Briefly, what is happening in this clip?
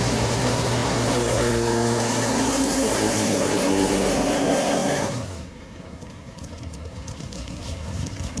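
1985 Chevrolet pickup's engine working at full throttle under load while pulling a weight-transfer sled.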